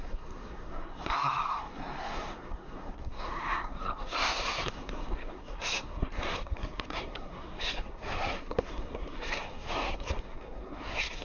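Close-miked slurping of instant noodles in spicy broth, eaten straight from a paper cup: a run of short, irregular slurps and mouth sounds.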